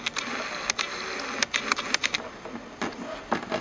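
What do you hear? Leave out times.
Hands handling a tablet.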